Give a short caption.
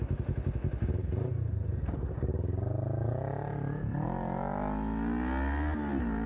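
Kawasaki Ninja 250R's parallel-twin engine idling steadily.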